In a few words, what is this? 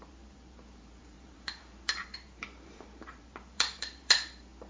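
spoon and bowl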